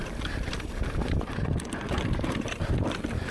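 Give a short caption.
Wind buffeting the microphone over the rattle and thuds of a mountain bike descending a rough downhill course at speed.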